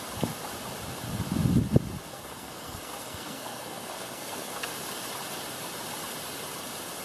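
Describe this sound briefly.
Wind buffeting the microphone over steady outdoor noise.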